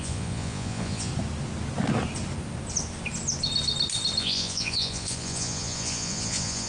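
Songbirds chirping in the woods, with fast, even trills from about three and a half seconds in, over a steady background hum. A soft rustle comes about two seconds in, and a few sharp clicks come through the middle, the loudest about four seconds in.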